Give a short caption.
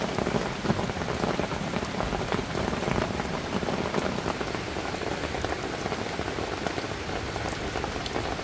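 Heavy rain falling steadily, a dense even patter of drops on surfaces.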